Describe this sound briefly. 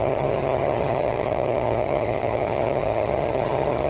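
Singapore MRT C751A metro train with IGBT-VVVF traction, heard from inside the passenger car running through a tunnel. The steady, loud rumble and roar of wheels on rail hold an even level throughout, with no speed-up or slow-down.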